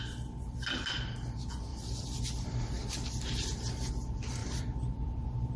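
Two long steel bolts picked up and handled in a gloved hand: two light clicks about a second in, then faint rubbing and ticking over a low steady hum.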